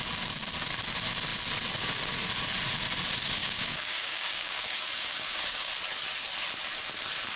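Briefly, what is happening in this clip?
Minced garlic and chopped onion sizzling as they fry in butter in a small pan.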